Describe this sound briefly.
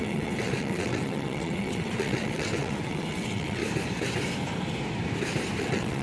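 Freight wagons rolling past on the rails: a steady rumble with repeated clickety-clack of wheels over rail joints.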